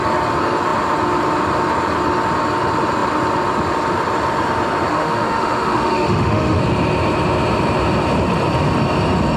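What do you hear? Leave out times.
Sur-Ron X electric dirt bike cruising at speed: a steady motor and drivetrain whine over road and wind noise.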